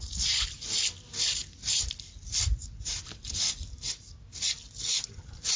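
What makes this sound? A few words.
broom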